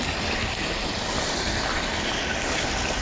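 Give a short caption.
Wind noise on the microphone, a steady low rumble under an even hiss.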